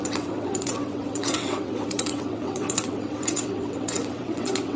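Ratchet torque wrench clicking in quick irregular runs as the main-girdle nuts are tightened down, over a faint steady hum.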